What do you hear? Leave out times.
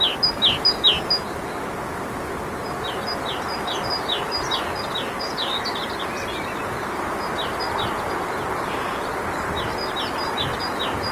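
Steady hum of a honeybee colony buzzing over an open hive. A songbird sings over it in several short phrases of quick, repeated high notes.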